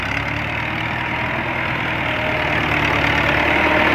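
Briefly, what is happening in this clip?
Fiat 640 tractor's diesel engine running as it pulls a laser land leveller, growing steadily louder as the tractor comes closer.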